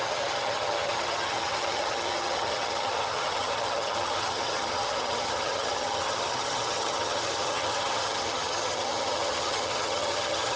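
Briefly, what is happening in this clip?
Narrow-belt bench sander running, with a steel cleaver blade held against the abrasive belt: a loud, steady grinding hiss over the motor's hum.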